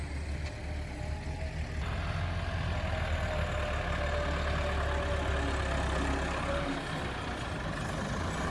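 Diesel engine of a tractor front loader running as it lifts and tips a bucket of silica sand, with a deep hum that turns louder and busier about two seconds in. The low hum drops away near the end.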